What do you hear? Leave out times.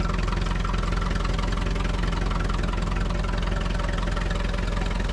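A vintage tractor engine runs steadily, heard close up while it tows a trailed disc harrow.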